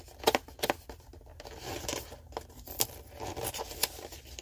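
Fingers prying and rubbing at a snug cardboard product box that is hard to open: scattered clicks and scraping of card on card.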